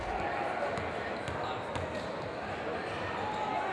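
A basketball being dribbled on a wooden gym floor, several sharp bounces, over a murmur of voices in the gym.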